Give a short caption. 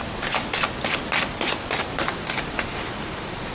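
Tarot deck being shuffled by hand.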